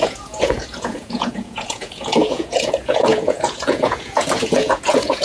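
Bhotia dog eating its dinner: faint, irregular chewing and crunching, getting louder and more frequent about two seconds in.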